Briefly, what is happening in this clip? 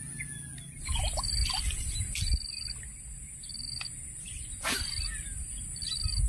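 Outdoor insect chorus, a steady high buzz.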